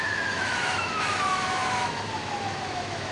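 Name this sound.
siren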